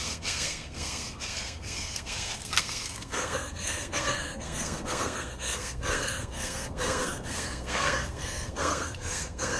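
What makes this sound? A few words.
breathing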